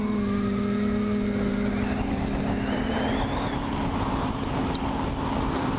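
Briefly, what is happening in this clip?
A quadcopter's electric motors and propellers hum steadily, heard through the onboard camera's microphone with heavy wind rush.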